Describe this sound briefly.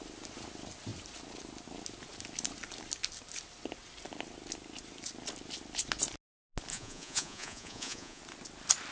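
Kittens purring faintly, with scattered small clicks and rustles from them shifting in the hands.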